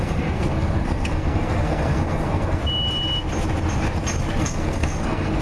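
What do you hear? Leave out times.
Scania OmniCity double-decker bus under way, its diesel engine and drivetrain a steady low rumble heard from inside the lower deck, with light rattling from the interior fittings.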